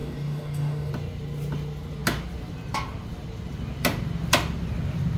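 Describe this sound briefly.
A steady low hum with a few sharp clicks or knocks over it.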